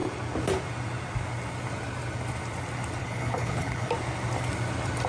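A pot of squash-and-vegetable soup boiling hard on the stove, a steady bubbling hiss over a low hum. A sharp clink comes about a second in, with a few lighter ticks later.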